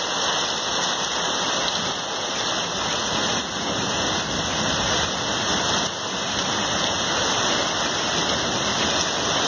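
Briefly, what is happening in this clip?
Heavy downpour of rain mixed with dime-size hail, a steady dense hiss of drops and hailstones falling without a break.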